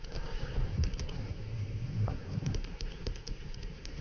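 Stylus pen tapping and scratching on a tablet screen while handwriting: a string of light, irregular clicks over a low rumble.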